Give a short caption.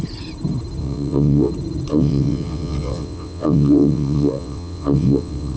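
Red fox eating from a plate right by the microphone: irregular, uneven chewing with sharp clicks and crunches, in repeated bouts.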